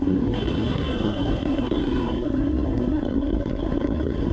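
Motorcycle engine running steadily under the rider. About half a second in, a vehicle horn sounds once for about two seconds.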